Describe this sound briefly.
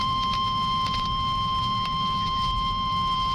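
Midland handheld NOAA weather radio sounding its steady 1050 Hz warning alarm tone through its small speaker, which signals that a warning message is about to be broadcast.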